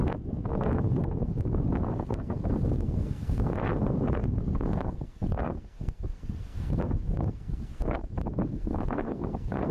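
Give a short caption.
Strong, gusty wind buffeting the camera's microphone: a loud, low rumble that swells and drops in irregular gusts.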